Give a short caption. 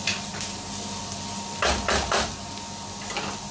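Sponge gourd and mushrooms sizzling in oil in a nonstick frying pan, stirred and scraped with a wooden spatula.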